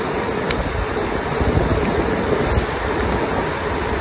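Wind buffeting the microphone over tyre rumble on rough asphalt as a bicycle descends a mountain road at speed. The noise stays steady, with a faint click about a second in.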